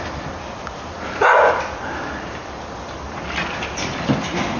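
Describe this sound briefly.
Two harsh barking calls from young red foxes.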